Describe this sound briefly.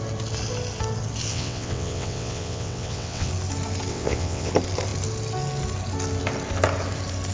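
Pre-boiled chicken pieces frying in butter in a frying pan, sizzling steadily, while a wooden spatula stirs them and now and then ticks against the pan.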